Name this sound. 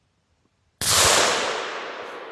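rifle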